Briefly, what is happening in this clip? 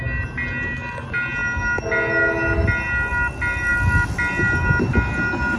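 Railroad crossing warning bell ringing in a steady, even rhythm.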